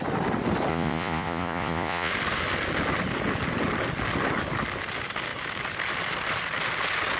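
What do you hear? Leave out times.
Wind buffeting the microphone over the road and engine noise of an open-backed jeep driving along, swelling louder in gusts a few times.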